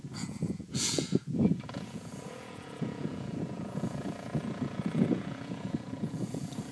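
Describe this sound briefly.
Dirt bike engine revving unevenly as it climbs a steep, rough single-track hill.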